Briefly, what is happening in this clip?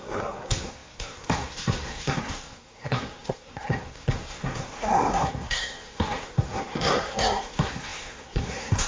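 Soft, irregular taps and knocks of sneakers on a wooden floor and a metal chair shifting as a seated exerciser alternates leg extensions and knee raises.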